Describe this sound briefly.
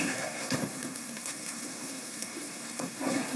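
Scrambled eggs and diced ham frying in oil in a nonstick pan, a steady faint sizzle, while a slotted spatula stirs them with irregular sharp scrapes and taps against the pan.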